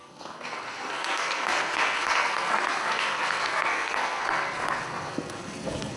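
Audience applauding. The clapping rises quickly about half a second in and thins out near the end.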